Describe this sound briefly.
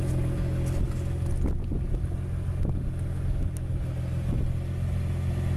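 Nissan GT-R's 3.8-litre twin-turbo V6 idling steadily, with a few light clicks and knocks.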